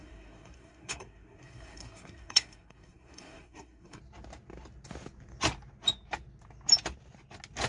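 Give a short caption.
Hard plastic dashboard trim of an older Honda CR-V clicking, knocking and rattling as the lower dash pocket, with its metal mounting bracket, is worked loose and pulled out, in many irregular sharp clicks.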